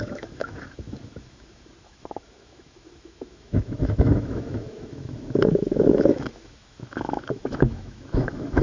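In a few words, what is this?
underwater water noise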